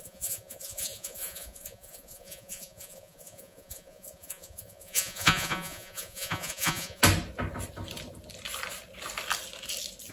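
Baking parchment rustling and crinkling as puff pastry strips are twisted by hand and laid on a paper-lined baking tray, with the loudest crinkles a little past the middle. A faint steady hum lies underneath.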